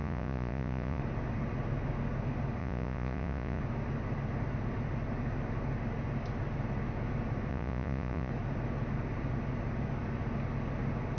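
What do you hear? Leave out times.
A vehicle engine idling: a steady low hum that does not change.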